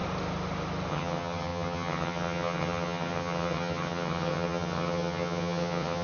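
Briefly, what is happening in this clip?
John Deere tractor engine running steadily at constant revs while driving the hydraulics that raise a tipping trailer to unload grain.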